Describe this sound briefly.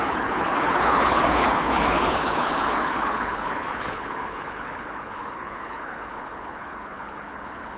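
Road traffic noise.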